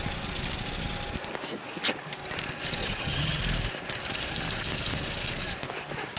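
A strip of 80-grit abrasive cloth pulled back and forth across the rusty steel frame tube of a BMW R90/6 motorcycle, sanding off corrosion: a scratchy rubbing in two bouts, one at the start and another from about four seconds in, with a quieter gap holding a few small clicks.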